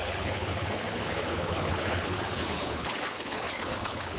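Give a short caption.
Several school bus engines revving and running hard in a demolition derby, their pitch rising and falling, with occasional crunching metal impacts as the buses ram one another.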